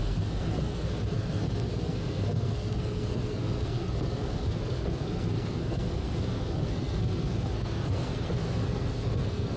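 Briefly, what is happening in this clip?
Car interior noise while driving on a rain-soaked road in a downpour: a steady low rumble of engine and tyres, with the hiss of tyre spray and rain on the car.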